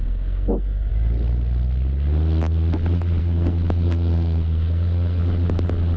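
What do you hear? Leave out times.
Paramotor's two-stroke engine and propeller running low.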